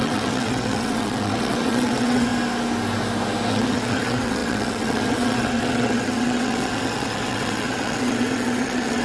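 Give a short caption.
1981 Hoover Concept 1 Power Drive upright vacuum cleaner (model U3103) running while being pushed back and forth over carpet: a steady motor hum whose pitch wavers slightly.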